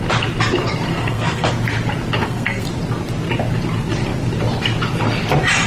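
Eating sounds at a table: scattered small clicks and taps from chewing and from cutlery or dishes, with a short louder crunch or rustle about five seconds in. A low steady hum runs underneath.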